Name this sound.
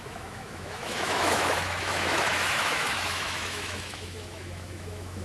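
ocean waves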